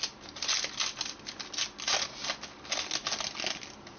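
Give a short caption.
A foil trading-card pack being crinkled and torn open by hand.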